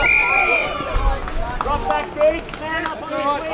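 Spectators and players shouting during play, several voices overlapping in short calls, with one held high call near the start.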